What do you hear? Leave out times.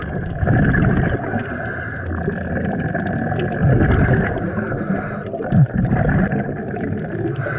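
Scuba diver breathing through a regulator underwater.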